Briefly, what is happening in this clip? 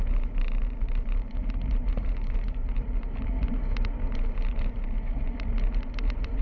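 Steady low rumble of riding a bicycle along a road: wind and road noise.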